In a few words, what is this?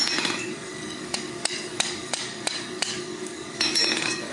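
hammer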